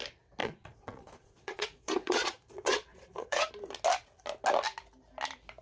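Mini plastic pop tube fidgets being pushed together and pulled apart, their ribbed plastic sections giving an irregular run of short crackling pops.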